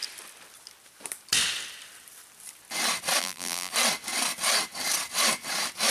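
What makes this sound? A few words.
bow saw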